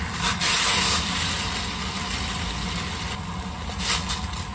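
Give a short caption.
Udon noodles cooking in a clay donabe pot: water bubbling at the boil while the noodles are stirred with wooden chopsticks, giving scattered taps and scrapes.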